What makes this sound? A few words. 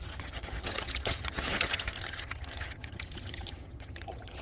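chewing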